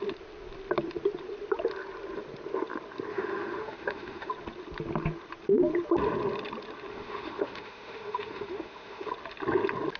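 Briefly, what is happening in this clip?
Underwater ambience picked up by an action camera submerged on a coral reef.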